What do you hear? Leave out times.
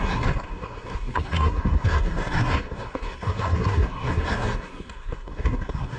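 Wind rumbling on the microphone in repeated gusts, with water noise and a conventional jigging reel being cranked hard against a heavy fish.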